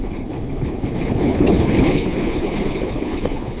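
Ocean surf washing in over the sand at the water's edge: a steady rush of breaking waves that swells a little toward the middle.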